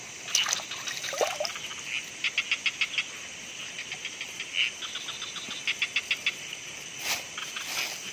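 Chorus of night-calling animals: repeated trains of quick, high chirping pulses, about five to eight in each train, over a steady high insect hum. There are a couple of soft knocks, one about half a second in and one near the end.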